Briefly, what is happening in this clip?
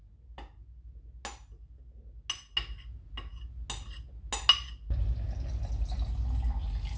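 Dry ingredients tipped and tapped into a plastic blender jug with scattered sharp clicks.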